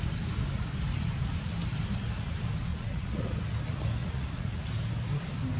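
Outdoor ambience: short high chirps repeat roughly once a second over a steady low rumble.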